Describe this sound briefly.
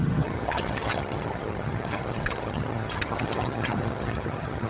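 Shallow river water lapping and splashing as a plucked duck carcass is rinsed in it, with scattered sharp ticks and splashes over a steady wash of water.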